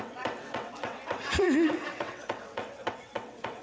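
Steady rhythmic knocking by the dalang's cempala, about three to four sharp knocks a second, keeping time for the wayang kulit performance. A short vocal exclamation breaks in about one and a half seconds in and is the loudest sound.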